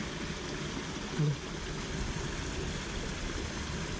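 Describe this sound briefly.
Water rushing steadily as a small cascade pours into a ditch pool.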